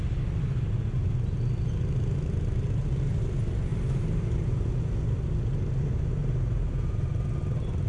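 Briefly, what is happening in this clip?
Steady low rumble of a moving road vehicle, even and unbroken.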